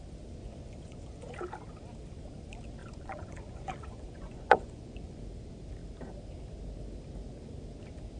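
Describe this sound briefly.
Water lapping and gurgling against a small fishing boat's hull over a low steady rumble.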